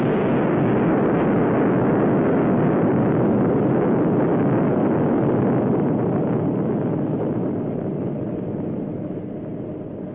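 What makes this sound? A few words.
explosion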